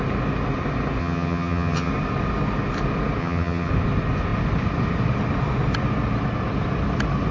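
Parked fire engines running: a steady low engine drone with a faint steady high whine over it, and a few sharp clicks near the end.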